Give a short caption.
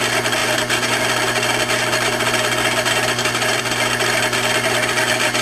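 Homemade three-phase induction motor with a small coffee-can rotor switched on.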